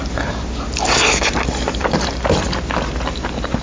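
A person eating a handful of rice and mutton stew by hand: mouth sounds of biting and chewing, the loudest a little over a second in.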